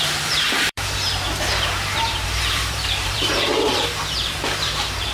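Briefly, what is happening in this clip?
Chickens clucking repeatedly.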